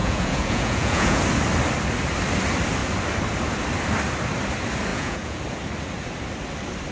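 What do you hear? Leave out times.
Rough sea surf breaking continuously on the shore: a steady rush of crashing waves that swells louder now and then.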